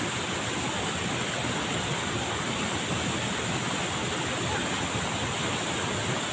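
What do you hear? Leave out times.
Waterfall pouring steadily into a shallow pool, a constant rush of falling water.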